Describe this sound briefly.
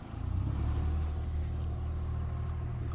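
Small boat's outboard motor idling.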